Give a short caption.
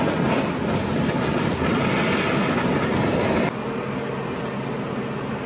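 A flame burning along charred, branching lines in a wooden board, with a steady rushing noise.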